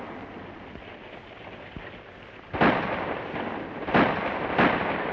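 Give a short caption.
Gunshots with long echoing tails, six in all.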